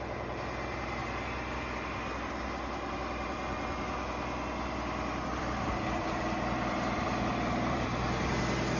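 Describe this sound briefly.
The six-cylinder diesel engine of a John Deere 4020 tractor running at idle.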